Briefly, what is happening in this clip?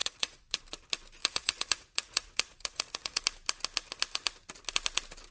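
Manual typewriter typing: rapid key clacks.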